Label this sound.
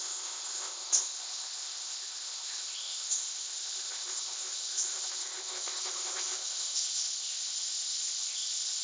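insects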